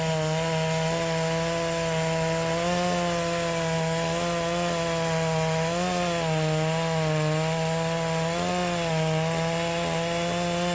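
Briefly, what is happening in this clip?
Two-stroke chainsaw with a tungsten-carbide chain running at high revs while cutting deep through a large hardwood log, the engine note dipping slightly under load.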